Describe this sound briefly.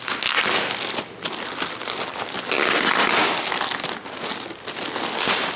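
Clear plastic wrapping bag crinkling and rustling in irregular crackles as hands pull and handle it.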